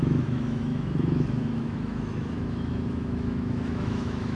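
A steady low engine hum, like a motor vehicle idling, with a person talking over it for the first second and a half.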